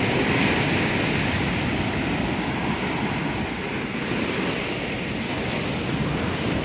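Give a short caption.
Ocean surf breaking on a sandy beach.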